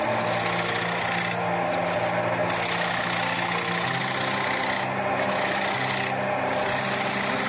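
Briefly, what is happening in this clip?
Lathe turning a large wooden disc, the tool cutting into the spinning wood with a steady rasping hiss as shavings fly.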